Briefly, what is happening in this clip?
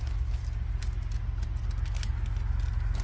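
Clear plastic packaging bag crinkling in short bursts as a trim piece is drawn out of it, over a steady low rumble.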